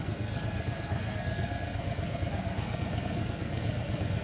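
Several Harley-Davidson V-twin touring motorcycles, one of them a three-wheeled trike, idling together, a steady low engine sound.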